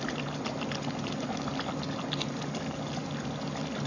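Chicken korma simmering in an open pot, its sauce bubbling with many small pops, over a steady low hum.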